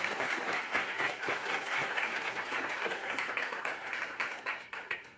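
A roomful of people applauding, many hands clapping together; the clapping thins out near the end and stops.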